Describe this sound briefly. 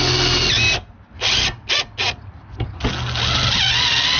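Cordless brushless drill driving screws to fasten standing seam metal roof panels. It runs in repeated bursts.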